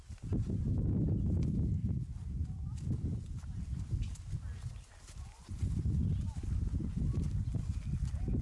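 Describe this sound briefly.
A horse being led at a walk with a child on its back, its hooves on grass, under a loud, uneven low rumble.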